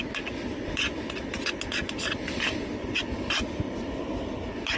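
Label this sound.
spoon in pan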